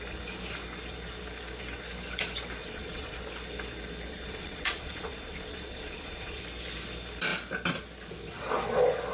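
Wooden spatula scraping and stirring sauce in a nonstick frying pan, with a few light taps and one sharp knock about seven and a half seconds in. The stirring gets louder over the last couple of seconds.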